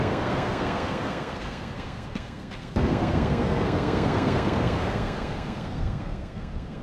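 Ocean surf washing up the beach, with wind rushing over the microphone. The noise eases off for a moment, then jumps back up abruptly almost three seconds in.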